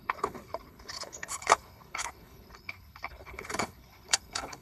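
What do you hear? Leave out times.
Irregular clicks, taps and short scrapes of a screwdriver working against the plastic housing of a 2010 Honda Odyssey fuel pump module, prying at its retaining clips.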